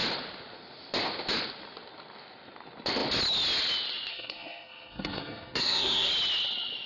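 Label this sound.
fireworks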